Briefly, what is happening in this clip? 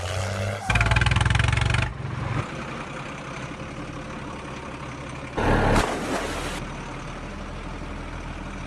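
Tractor engine running, with several abrupt changes. A low rumble comes first.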